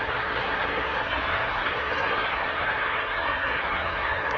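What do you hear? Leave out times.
Boeing 747 jet engines during landing.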